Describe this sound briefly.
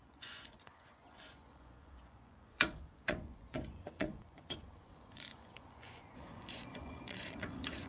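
Socket ratchet clicking and metal tools clinking while the bolts of a front brake caliper are undone.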